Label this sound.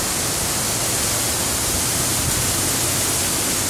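ambient noise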